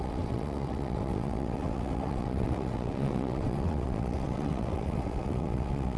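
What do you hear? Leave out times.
A Honda CB500X's parallel-twin engine running at a steady cruise, under heavy wind rush on the action camera's microphone.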